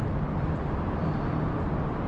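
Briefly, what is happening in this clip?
Truck engine idling steadily with a low hum.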